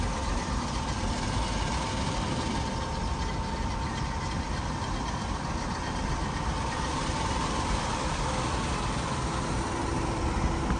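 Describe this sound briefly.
Road and wind noise of trucks driving at highway speed.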